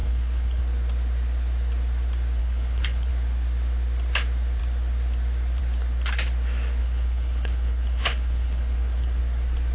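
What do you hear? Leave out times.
Computer mouse buttons clicking at irregular intervals, a few clicks louder than the rest, over a steady low electrical hum.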